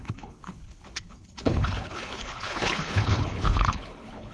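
Water splashing and churning hard against the side of a small boat as a hooked alligator thrashes at the surface. The splashing starts suddenly a little under two seconds in, after a few light knocks, and ends with heavy low thuds.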